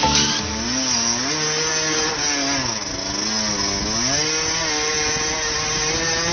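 Small 50cc enduro motorcycle engine running while riding, its revs rising and falling several times as the throttle is worked.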